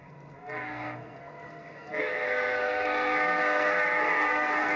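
Sampled EMD E8 diesel air horn from a Phoenix BigSound model-locomotive sound system, several notes sounding together. One short blast comes about a second in, then a long, louder blast starts about two seconds in.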